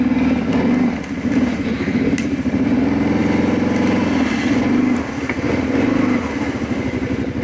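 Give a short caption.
An ATV's engine running under load as the quad and its winch cable pull a small fallen tree off the trail.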